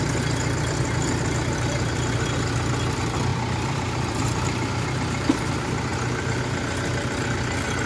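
Kubota DC-105X combine harvester's diesel engine running steadily while the tracked machine crawls up onto a narrow, steep levee. There is a single faint click about five seconds in.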